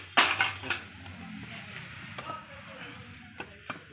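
Metal clank of tools and gearbox parts being handled on a workbench: one loud clank about half a second in, then a few lighter clicks.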